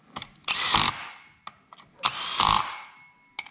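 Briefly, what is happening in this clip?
Bosch cordless drill-driver running the clutch spring bolts on a motorcycle's clutch pressure plate in five short bursts, with light clicks of the socket and bolts between them.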